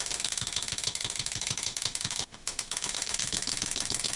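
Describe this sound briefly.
Clockwork motor of a fluffy wind-up chick toy running, a fast steady clatter of clicks as the toy hops across a tabletop.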